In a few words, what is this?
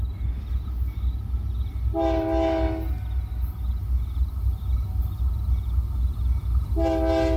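freight train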